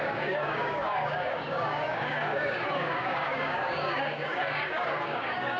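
Crowd chatter: many people talking at once in a packed bar room, a steady babble of overlapping voices.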